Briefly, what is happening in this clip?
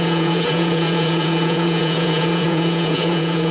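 Homemade valveless pulse jet engine with a pneumatic-valve intake running on a bench, a loud, steady drone at one constant pitch. Air is fed into only one of its intake holes, so it runs as a pulse jet but short of the full speed it is designed for.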